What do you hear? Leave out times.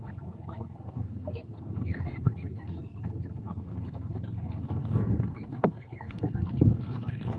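A kayak being paddled on a lake: water splashing and sloshing at the paddle and hull in irregular strokes, over a steady low rushing noise.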